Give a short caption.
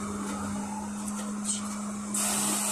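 LiAZ-5280 trolleybus under way, heard from inside the passenger cabin: a steady low hum over running and road noise.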